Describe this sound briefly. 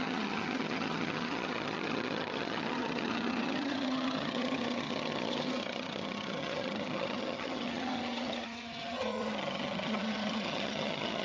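Traditional sugarcane mill with wooden gear rollers running under power: a loud, steady mechanical din with a constant hum.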